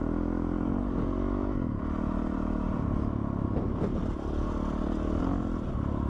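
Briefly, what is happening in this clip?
Yamaha WR450F single-cylinder four-stroke dirt bike engine running while riding a forest trail, its note rising and falling with the throttle.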